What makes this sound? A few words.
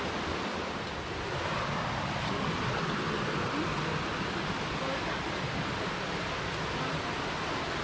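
stream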